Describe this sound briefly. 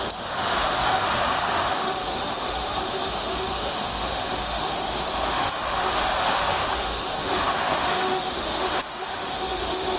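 Jet airliner's turbofan engines running at taxi idle: a steady whine over a loud rushing hiss.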